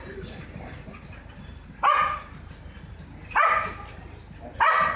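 A pack of mixed-breed stray dogs, one barking three times, about a second and a half apart.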